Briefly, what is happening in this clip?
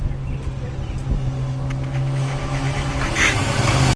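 Outdoor road noise with several swells as vehicles pass.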